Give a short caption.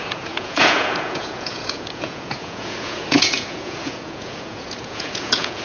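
Knife scraping scales off a gilthead sea bream laid on a log.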